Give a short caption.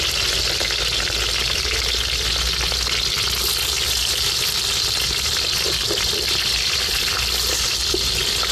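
Eggs frying in hot oil inside bell pepper rings in a wok.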